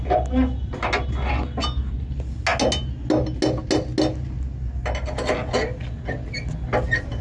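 Sharp metal clanks and wooden knocks of a log being handled and set on a sawmill trolley, with a quick run of about half a dozen loud knocks near the middle, over a steady low hum.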